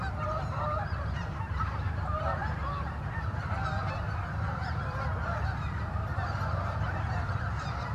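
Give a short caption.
A large flock of Canada geese and white-fronted geese calling all at once, a dense, continuous chorus of overlapping honks, with a low steady rumble underneath.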